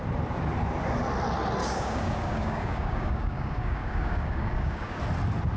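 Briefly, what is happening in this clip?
Loud, steady low rumble of wind and road traffic noise on the bridge.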